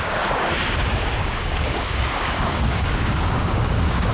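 Wind buffeting the microphone in gusts, over small waves lapping and washing onto a sandy shore.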